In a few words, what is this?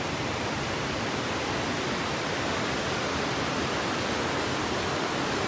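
waterfall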